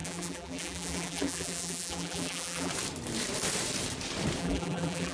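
Plastic shrink-wrap on a vinyl record box set crinkling and tearing as it is pulled off by hand, an irregular scratchy rustle that is busiest in the middle.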